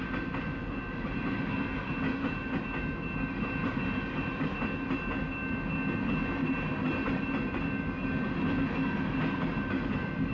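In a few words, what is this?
freight train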